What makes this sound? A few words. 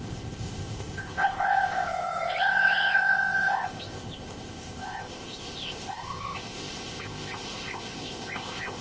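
rooster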